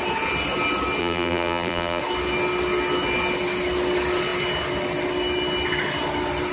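Steady factory machinery noise along a steel-pipe roller conveyor line: a constant din with a few steady whining tones over a low rumble.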